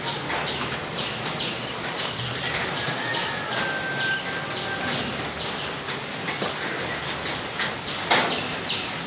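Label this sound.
bird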